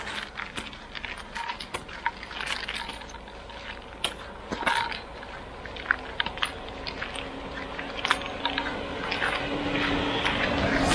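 Footsteps crunching on an icy, gritty sidewalk in an irregular series of short crunches. Near the end a car comes closer, its engine and tyre noise growing louder.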